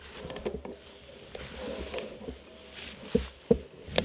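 Mountain bike rolling over a leaf-strewn dirt trail: tyre noise over the ground with irregular sharp knocks and rattles from the bike jolting, several of them in the second half.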